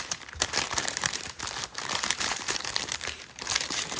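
Small plastic bags of diamond-painting drills crinkling and crackling as they are handled over the canvas's plastic cover, in irregular bursts.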